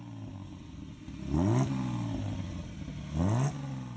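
Vintage Alfa Romeo 6C 2500 straight-six engine blipped three times, each rev rising sharply in pitch and dropping back to a steady idle. The second and third blips are the loudest.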